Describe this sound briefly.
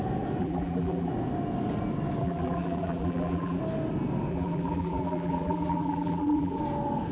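Interior running noise of a High Capacity Metro Train, an electric suburban train, heard from inside the carriage: a steady rumble of wheels on rail, with several faint whining tones slowly shifting in pitch.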